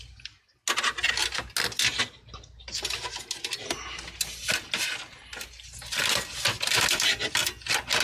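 Irregular clicks, taps and rattles of computer hardware being handled inside a PC tower, with motherboard screws being undone and parts moved about. The clatter is busiest about six and a half seconds in.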